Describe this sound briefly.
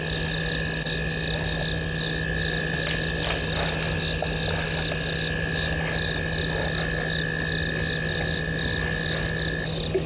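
Night chorus of insects and frogs.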